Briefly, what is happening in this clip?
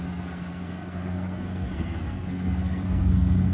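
Two-wheel walking tractor's single-cylinder diesel engine running steadily while hauling a heavily loaded trailer.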